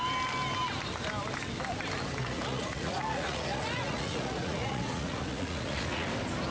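Four-cylinder race cars' engines running on the track as a steady low rumble, with people talking close by over it.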